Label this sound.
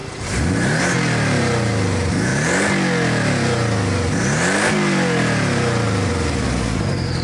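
car exhaust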